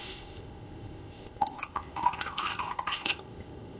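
Milk poured from a carton into a glass measuring cup: a quick run of liquid glugs and plops for under two seconds, starting about one and a half seconds in. A brief soft hiss of flour poured into a glass cup comes at the start.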